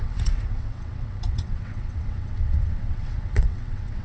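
A few scattered clicks from a computer mouse and keyboard, about four in all, the loudest about three and a half seconds in, over a faint low rumble.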